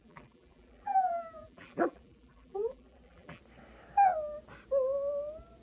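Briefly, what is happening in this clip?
Miniature Pinscher whining in a string of about seven short, pitched whines, some sliding down and some sliding up in pitch.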